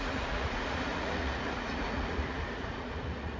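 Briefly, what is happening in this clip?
Passenger coaches and a trailing DB class 216 diesel locomotive rolling past on the rails, the banking locomotive coasting without being heard working. Heavy wind buffets the microphone throughout.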